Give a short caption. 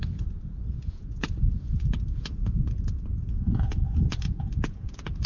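Wood campfire crackling.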